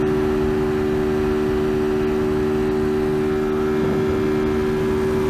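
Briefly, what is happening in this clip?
TVS Apache RTR 200's single-cylinder engine held at high revs at a steady pitch while cruising at about 130 km/h, with wind rushing over the bike.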